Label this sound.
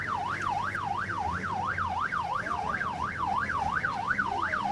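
siren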